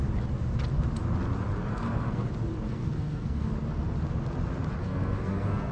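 Steady low rumble of wind and motion noise on a harness-mounted action camera's microphone as the dog walks, with a few faint clicks about half a second in.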